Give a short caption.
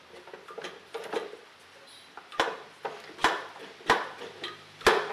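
Hand-pump power brake bleeder being pumped up by hand, its handle and plunger knocking sharply on the strokes: about five loud clacks with lighter knocks between, as the bleeder is brought up to pressure for a brake flush.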